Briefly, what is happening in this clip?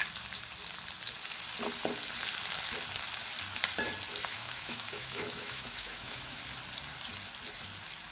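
Sliced red onions and garlic sizzling in hot coconut oil in a metal pan as they are tempered. A spoon stirs them, scraping and clicking against the pan a few times.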